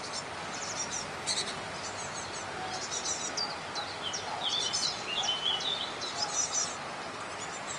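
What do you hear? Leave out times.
Great tit chirping.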